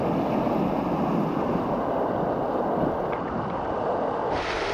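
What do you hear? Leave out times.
River rapids: whitewater rushing loudly and steadily over rocks.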